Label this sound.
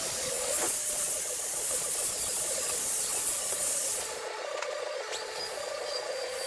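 angle grinder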